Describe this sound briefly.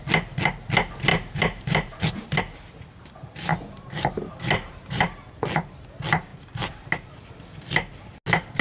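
Kitchen knife slicing an onion on a thick round wooden chopping board.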